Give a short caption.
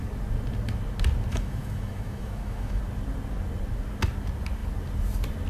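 Computer keyboard keystrokes: scattered single clicks at an irregular, unhurried pace as a word is typed, over a low steady hum.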